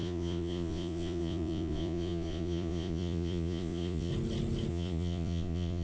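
Large mobile crane's diesel engine and hoist running steadily during a heavy lift: a steady machine hum with a held tone, overlaid by a fast, even high-pitched pulsing of about four to five beats a second.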